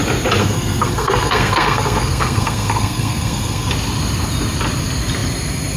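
Crickets and other night insects chirring steadily, with a few faint taps about a half to one and a half seconds in.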